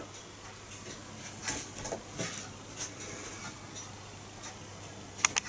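Small Stirling engine with a vertical crankshaft and brass gears running, with light, irregular ticking from its gears and crank linkage. A sharper pair of clicks comes near the end.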